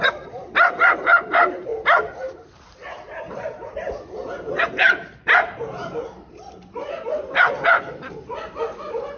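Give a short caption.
Blue Lacy puppies barking at a longhorn in quick runs of yaps, in several bouts with pauses between.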